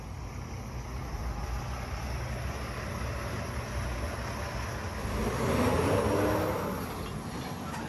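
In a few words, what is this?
truck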